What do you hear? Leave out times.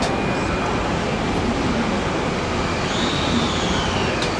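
Steady noise of a train platform beside a stopped 209-series electric commuter train.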